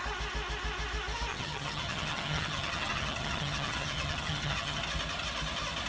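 Mazda rotary engine in a 323 idling steadily with a fast, even low pulse, just after a cold start. It started almost at once now that its ECU keeps power while cranking.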